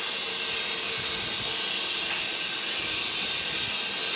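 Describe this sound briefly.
Steam locomotive, an LMS Stanier Black 5 4-6-0, standing in steam and hissing steadily with escaping steam.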